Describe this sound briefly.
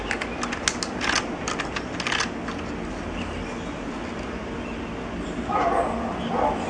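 Plastic LEGO gears and bricks clicking and rattling irregularly as the gear train of a sliding-door mechanism is turned and handled by hand, ending in one sharp knock as the model is set down on the table.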